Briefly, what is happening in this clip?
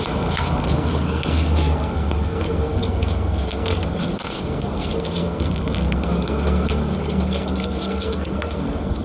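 A strip of white paper being folded and creased by hand into accordion folds, with sharp crackles and snaps of the paper scattered irregularly through it.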